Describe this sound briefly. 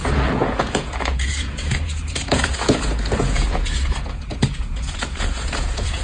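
Blocks of gym chalk crushed and crumbled between the fingers: a soft, continuous crunching and crackling full of small snaps as the blocks break into powder.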